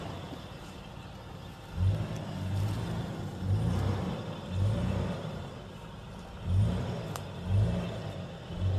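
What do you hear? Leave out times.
Nissan Patrol Y61's engine working under load as the SUV crawls up diagonal ruts with its rear air locker off.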